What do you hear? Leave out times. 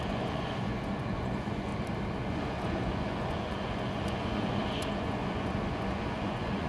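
Steady cabin running noise of an E2-series Shinkansen at high speed: a dense rumble and rush of wheels and air with a constant low hum, and a few faint brief ticks.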